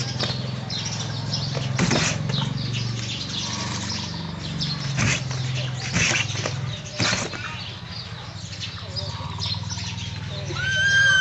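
Knocks and rattles of a woven bamboo basket as baby monkeys move inside it and clamber on it, coming every second or two. Near the end a baby monkey gives one short, high squeal that rises and then falls.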